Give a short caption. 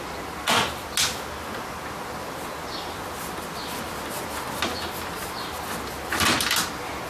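Scattered clicks and knocks of a screwdriver and hands working the screws that hold a loudspeaker in a Metz flat-screen TV's metal chassis.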